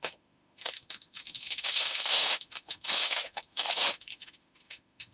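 Trading cards and their packaging being handled: a run of crinkling, rustling bursts, loudest about one and a half seconds in, with a few faint ticks afterwards.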